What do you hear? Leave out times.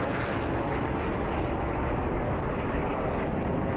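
Eurofighter Typhoon fighter jet flying past.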